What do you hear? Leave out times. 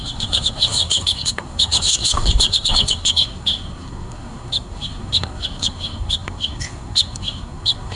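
Small songbirds chirping at a seed feeder.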